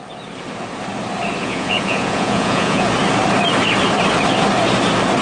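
Outdoor street ambience fading in gradually from silence: a steady hiss of traffic with small birds chirping now and then.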